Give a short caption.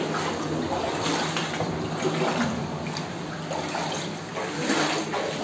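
Shallow floodwater sloshing and splashing over a floor as it is stirred up.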